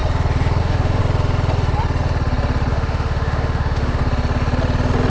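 Motorcycle engine running steadily as the bike crawls along at walking pace, its exhaust pulses even and unchanging, with no revving.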